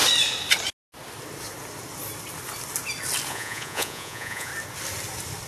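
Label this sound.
animal calls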